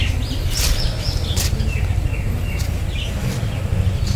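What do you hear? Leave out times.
Outdoor ambience of birds chirping in short, scattered calls over a steady low rumble on the microphone.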